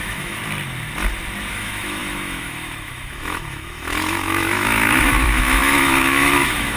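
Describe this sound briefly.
Motocross bike engine heard from an on-board camera, revving up hard and falling back over and over as the rider accelerates, shifts and closes the throttle.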